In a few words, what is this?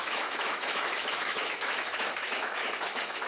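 applause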